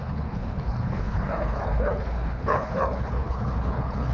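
A dog barking about four times, starting about one and a half seconds in, over a steady low rumble of wind on the microphone.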